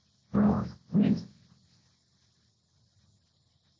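Two brief, low murmured syllables from a person's voice in the first second and a half, then near silence with a faint hiss.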